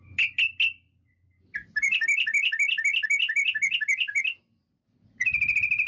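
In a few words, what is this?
bulbul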